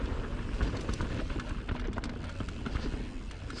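Mountain bike ridden fast down a dirt singletrack: tyres rolling over dirt, with wind noise on the camera microphone and a run of small clicks and rattles from the bike.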